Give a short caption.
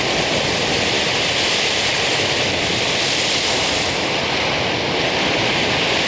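Small ocean surf breaking and washing up a sandy beach.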